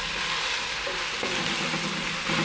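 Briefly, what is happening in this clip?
Sliced mushrooms, diced bacon and onions sizzling steadily in hot oil in a square cast-iron Dutch oven, stirred with a wooden spatula that scrapes a few times against the pot.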